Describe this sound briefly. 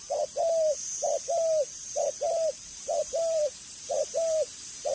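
Spotted dove cooing: short, dipping coo notes repeated in a series.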